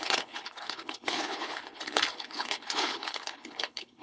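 A bundle of wooden strike-on-box matchsticks rattling and clattering as it is worked between the hands and spilled out onto a tabletop, a dense run of small clicks and rustles.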